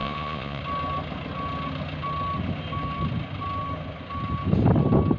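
Dump truck's reversing alarm beeping steadily, about three beeps every two seconds, over its diesel engine running as the truck backs up. Louder bursts of low rumbling come in near the end.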